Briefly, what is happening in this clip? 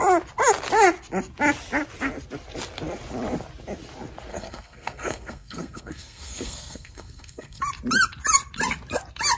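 Young puppies whimpering.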